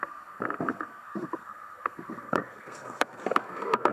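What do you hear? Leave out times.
Footsteps crunching and scuffing over debris and grit on a floor, with irregular crackles and a few sharp clicks.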